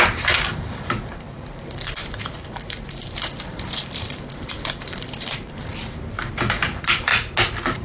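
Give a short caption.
Plastic battery wrapping crinkling and tearing, with scattered light clicks and taps as AAA batteries are handled and fitted into a graphing calculator's battery compartment.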